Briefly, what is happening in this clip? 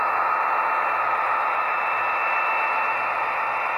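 Märklin model train rolling past, with a steady whirring rolling noise of the wheels on the track and a thin, steady high whine; it fades slowly as the train moves along.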